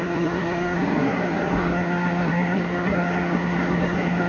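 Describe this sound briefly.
Electric grain-cleaning and flour-milling machinery running steadily, with a loud, even motor hum and a few steady higher tones over it.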